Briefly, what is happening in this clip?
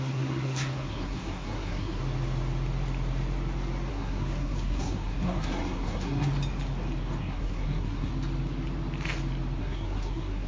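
An engine idling steadily, a low hum whose note swells and fades.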